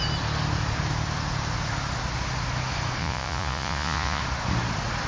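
Steady rumble of road traffic on the road beyond the field.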